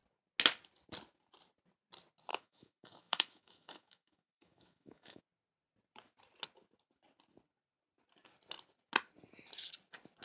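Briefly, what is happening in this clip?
Plastic Blu-ray case being handled and opened, giving a scatter of sharp clicks and snaps.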